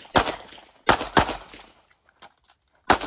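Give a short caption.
Pistol shots fired mostly in quick pairs (double taps), about twenty in all.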